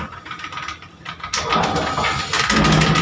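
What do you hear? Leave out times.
Jaljeera masala sprinkled from a small spice packet shaken and tapped over a steel bowl of paneer.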